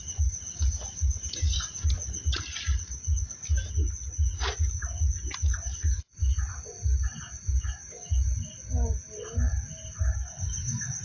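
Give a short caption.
Insects trilling at night.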